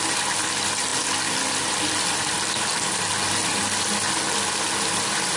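Onion-tomato masala with a little water simmering in a pot: a steady, soft sizzling and bubbling.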